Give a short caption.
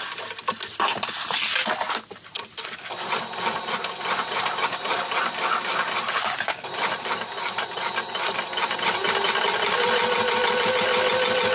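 Domestic sewing machine stitching through cork fabric: a rapid, even needle clatter that stops and starts a few times.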